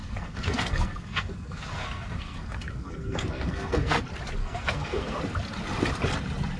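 Wind rumbling on the microphone and small waves slapping against the hull of a small fishing boat at sea, with scattered knocks and clicks.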